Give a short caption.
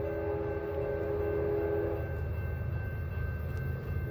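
Distant BNSF diesel locomotive air horn sounding a chord of several notes.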